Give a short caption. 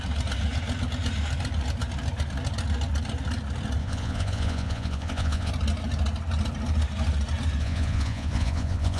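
A 347 stroker small-block V8 in a 1967 Ford Mustang idling steadily, with a deep, even low end and no revving.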